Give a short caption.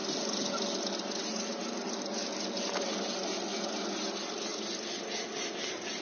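Electric groundnut plucking machine running: a steady motor hum with a fast, even rattle from the rotating drum as groundnut plants are swirled inside to strip off the pods.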